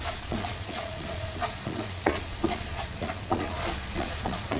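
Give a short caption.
A spoon stirring a thick tomato masala in a cooking pan, with irregular taps and scrapes against the pan over a steady low sizzle.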